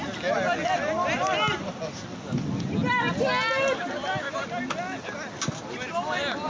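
Indistinct voices of sideline spectators talking and calling out, with no clear words, in a few short bursts.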